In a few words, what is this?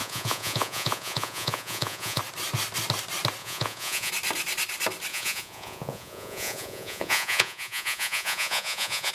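wood scraping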